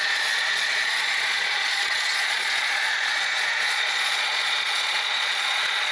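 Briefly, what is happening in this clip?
Handheld power scraper with a flat blade running steadily and rattling as it scrapes barnacles off a boat's sterndrive.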